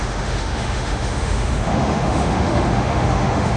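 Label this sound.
running water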